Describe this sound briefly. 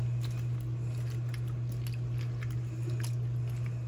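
Plastic spatula stirring thick, chunky vegetable-and-beef soup in a ceramic slow-cooker crock: wet squishing and light scraping with scattered small clicks, over a steady low hum.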